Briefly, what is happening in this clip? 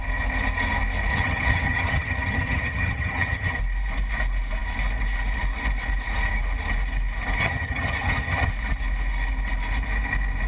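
Side-by-side UTV engine running steadily as the machine drives along a rough dirt trail, heard from a camera on its hood, with a strong low rumble underneath.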